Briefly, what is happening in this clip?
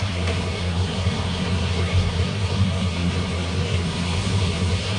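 Steady low hum of a kitchen range-hood fan running over a pot of chicken cooking on the stove.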